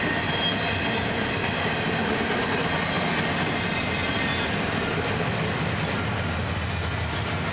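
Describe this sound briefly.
Norfolk Southern double-stack intermodal freight train passing close by, at a steady loud level.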